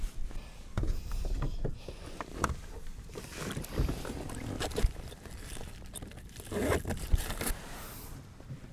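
Water splashing and lapping against a fishing kayak's hull, with scattered sharp knocks and clicks of gear being handled on board.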